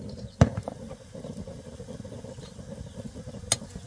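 A metal spoon stirring greens in a pan over a wood fire, with a sharp clack against the pan about half a second in and a lighter tick near the end, over a low rumble.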